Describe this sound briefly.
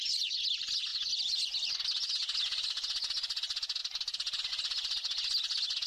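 A flock of Eurasian tree sparrows chirping constantly, many short calls overlapping into one dense chatter.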